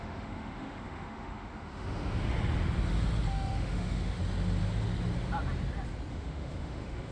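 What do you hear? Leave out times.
Road traffic passing.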